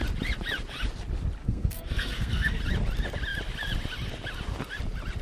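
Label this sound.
fishing reel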